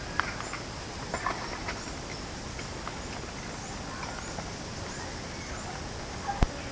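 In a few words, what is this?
animal chirping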